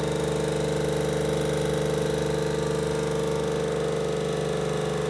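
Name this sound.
air compressor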